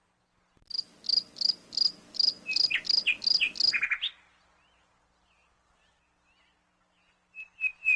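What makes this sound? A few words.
chirping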